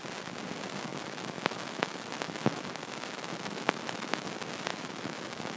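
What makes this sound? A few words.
background noise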